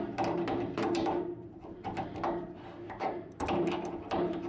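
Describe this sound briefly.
Wrench tightening the nuts of a new chrome thermostatic radiator valve onto the radiator tail and pipe: a long run of short metallic clicks and creaks in bursts.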